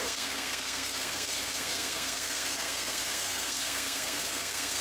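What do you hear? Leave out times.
Chopped bacon sizzling steadily in a full skillet on the stove.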